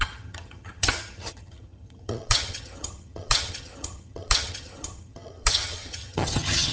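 Eggs tapped against the rim of a stainless-steel mixing bowl to crack them: a series of sharp separate knocks, one or two a second. Near the end a sudden loud, low rumble sets in and carries on.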